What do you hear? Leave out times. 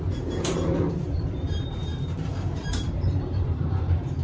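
Indoor ambience of a busy café atrium.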